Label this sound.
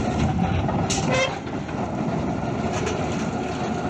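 pile drilling rig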